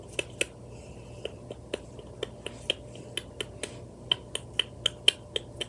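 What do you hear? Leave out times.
Fingertips tapping on the phone and its camera lens.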